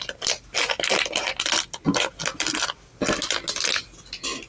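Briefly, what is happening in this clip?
Thin plastic Lego parts bag crinkling and rustling in the hands, in quick irregular crackles.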